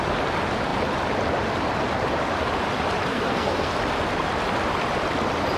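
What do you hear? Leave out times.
Water pouring over a low concrete weir: a steady rushing splash that holds an even level throughout.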